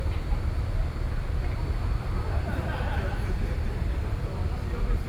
Night in the park, Traffic Sound, Aircraft flying through
Binaural recordings
Zoom H4n+ Soundman OKM II